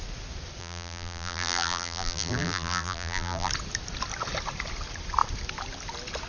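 Water splashing and spattering from about one and a half seconds in as a hooked tilapia thrashes at the surface on a pole-rod line, over a low steady rumble.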